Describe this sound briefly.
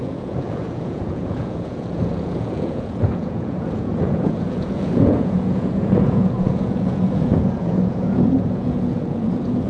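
Outboard motors of speedboats running at speed through choppy inlet water, with hull slap, spray and wind on the microphone.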